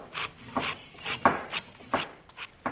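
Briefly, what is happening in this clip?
Knife and machete blades chopping and slicing the skin off pineapples, a quick, irregular run of sharp cuts and knocks against the fruit and a board.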